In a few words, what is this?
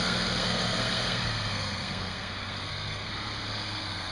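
bus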